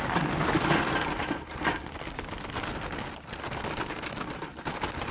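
Big chunks of lump charcoal poured from the bag into the bowl of a Weber Summit charcoal kettle grill, a dense rattling clatter of pieces tumbling onto each other. The pour is heaviest for about the first two seconds, then thins to a lighter trickle.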